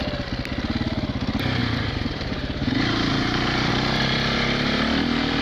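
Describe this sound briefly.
Four-stroke enduro motorcycle engine revving up and down as the rider works the throttle on a trail ride.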